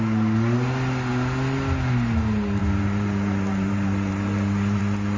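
BMW E34 5 Series engine held at steady revs during a burnout, rear tyres spinning in place. Its pitch wavers for the first two seconds or so, then holds steady.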